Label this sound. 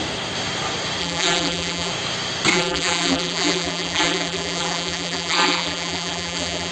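alignment clamp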